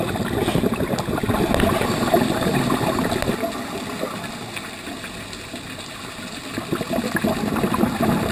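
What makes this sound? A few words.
scuba bubbles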